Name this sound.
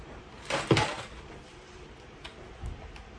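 handling noise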